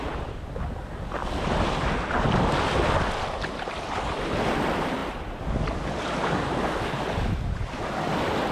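Small waves breaking and washing up a sandy shore in repeated swells, with wind rumbling on the microphone.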